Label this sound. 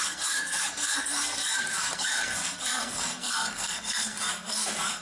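hacksaw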